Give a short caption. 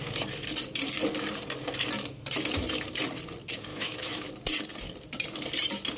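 Clams being stirred in a metal pot of broth.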